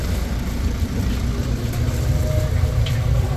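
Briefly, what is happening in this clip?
Steady low rumble of open-air fairground ambience, with a few faint clicks scattered through it.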